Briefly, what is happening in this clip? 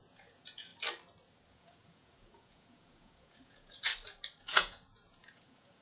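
Foil trading-card pack wrappers and cards being handled.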